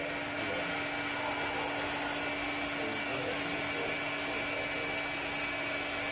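A hair dryer running steadily: an even whirr of rushing air with a steady hum and a thin high whine. It switches off near the end.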